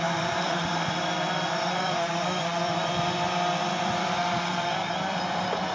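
Quadcopter drone (DJI Phantom) flying low, its motors and propellers giving a steady buzzing hum made of several tones that waver slightly in pitch as the motors adjust speed.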